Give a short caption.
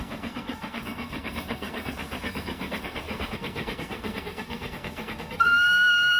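Narrow-gauge steam locomotive working hard, its exhaust chuffing in a fast, even beat that grows louder as it approaches.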